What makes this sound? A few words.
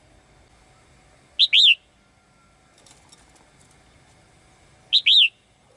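bulbul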